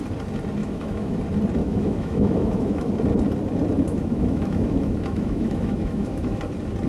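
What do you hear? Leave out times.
Thunder with rain falling.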